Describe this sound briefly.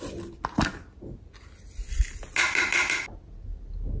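Small plastic containers of slime add-ins being handled and opened: scattered sharp clicks and taps.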